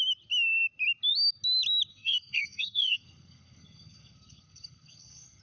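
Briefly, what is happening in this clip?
Oriental magpie-robin singing.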